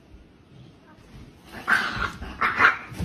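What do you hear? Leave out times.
Dog barking.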